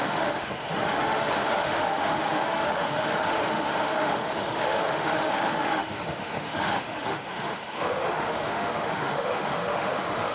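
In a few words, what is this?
cooking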